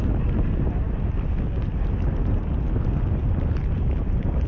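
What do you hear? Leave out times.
Strong wind buffeting the microphone in a gale at sea: a loud, steady low rumble, with faint small ticks above it.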